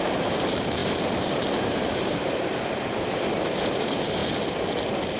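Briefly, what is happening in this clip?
Steady rush of wind over a helmet-mounted camera on a moving motorcycle, with the 2007 Kawasaki Ninja 250's parallel-twin engine running beneath it; it eases off slightly a couple of times.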